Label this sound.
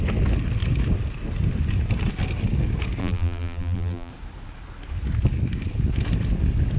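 mountain bike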